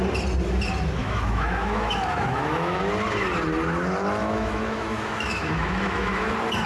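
Rally-prepared Ford Fiesta drifting in circles on asphalt: the engine revs rise and fall with the throttle, with a deep dip and climb around the middle, while the tyres squeal and skid.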